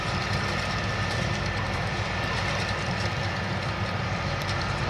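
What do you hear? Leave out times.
New Holland T7-series tractor's diesel engine running steadily under load as it pulls a forage wagon across a field.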